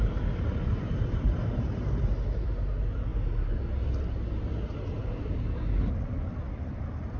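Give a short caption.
Outdoor city ambience: a steady low rumble of road traffic.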